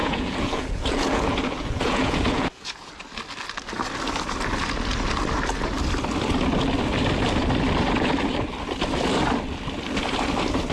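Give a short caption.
Scott Genius full-suspension mountain bike ridden fast on a dirt singletrack: tyres rolling over the rough trail, frame and drivetrain rattling, and wind rumbling on the helmet camera's microphone.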